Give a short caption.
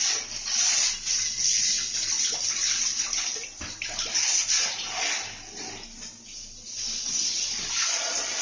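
Water spraying from a hand-held shower hose onto a motorcycle wheel rim and tyre, a steady hiss as it washes blue tyre sealant off into a toilet bowl. A few knocks come as the wheel is handled.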